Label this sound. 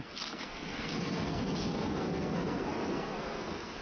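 ocean wave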